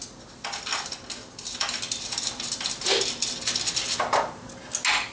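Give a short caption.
Light clicks, taps and rattles of hand tools and metal parts being worked on a motorcycle.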